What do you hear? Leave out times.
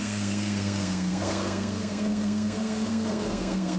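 Lamborghini Aventador SV's V12 through a Capristo straight-pipe exhaust, loud. It opens with a harsh, noisy roar.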